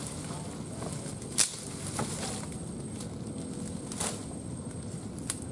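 Leaves and twigs rustling as a long branch is dragged through the undergrowth and thrown aside. Three sharp cracks of twigs snapping, the loudest about one and a half seconds in.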